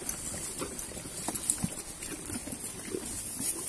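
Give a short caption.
A mule munching hay, with irregular crunches and soft knocks as it chews and pulls at the feed, over a faint steady high hiss.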